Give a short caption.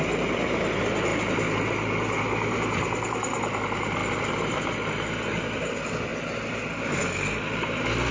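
Engines of a small crawler bulldozer and a dump truck running steadily, the engine note shifting up and down a few times.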